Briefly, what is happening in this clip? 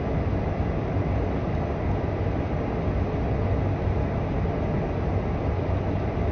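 Passenger-cabin noise inside a Boeing 747 descending on approach: a steady drone of engines and rushing air, with a low hum underneath.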